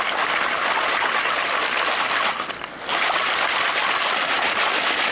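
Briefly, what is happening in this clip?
Gravel rattling in a plastic gold-panning classifier sieve as it is shaken in shallow water, sifting fine material into the gold pan beneath.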